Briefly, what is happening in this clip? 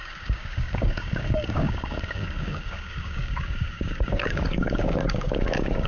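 Underwater water noise from a free-diver swimming up toward the surface.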